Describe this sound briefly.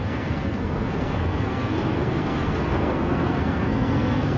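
Steady street traffic noise from a city road.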